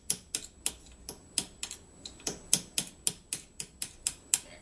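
A hammer tapping a steel punch, about four quick blows a second, driving a worn bushing out of a cart wheel hub. The tapping grows uneven and stops shortly before the end.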